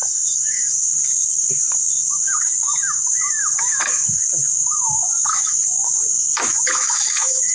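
Steady high-pitched drone of insects, with many short bird chirps over it and two sharp knocks, one about halfway and one near the end.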